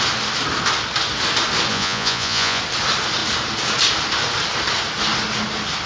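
Steady outdoor hiss with scattered short sharp clicks, the loudest about three and a half seconds in.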